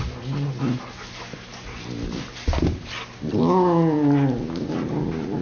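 German Shepherd dogs play-fighting, vocal and mouthy: a few short low growls, then one longer pitched growl lasting about a second, with a brief knock of bodies or paws just before it.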